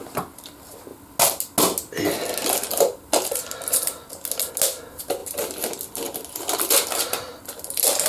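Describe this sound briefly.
Small cardboard oil-filter box rustled and crinkled by hand as a new spin-on oil filter is taken out, with irregular clicks and taps throughout.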